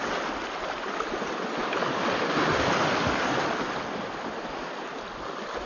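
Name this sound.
waves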